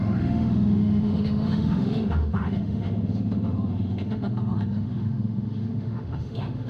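A motor vehicle's engine running steadily, with a low hum that rises and falls slightly in pitch.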